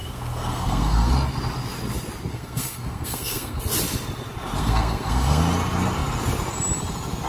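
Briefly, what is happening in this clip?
Diesel engines running steadily while a dump trailer tips silage onto a pile.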